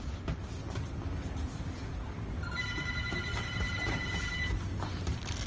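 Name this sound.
boxing gloves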